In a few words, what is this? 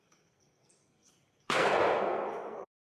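gunshot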